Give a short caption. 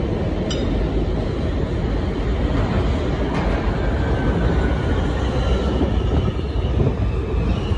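An R160 subway train with Alstom equipment pulls into the station, rumbling heavily over the rails as it approaches and runs alongside the platform.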